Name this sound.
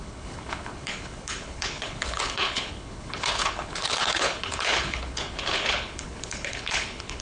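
plastic wrap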